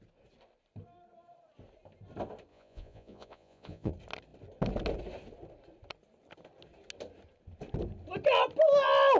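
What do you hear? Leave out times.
Paintball markers firing, sharp pops in quick clusters.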